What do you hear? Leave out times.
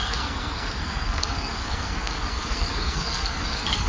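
Steady background hiss with a high, rapidly repeated chirping running through it and a low hum underneath.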